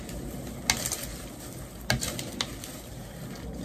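Buttered popcorn being stirred and tossed in a plastic bowl with a serving spoon and a hand: a dry rustling, with a few light clicks of the spoon against the bowl.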